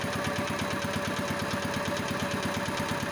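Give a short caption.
Small engine of a belt-driven power generator running steadily, with an even, rapid firing beat and a steady whine. It does not bog down as the house wiring is connected to it, the sign that the wiring connection is sound.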